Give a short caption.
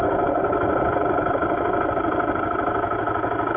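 Motorcycle engine running steadily.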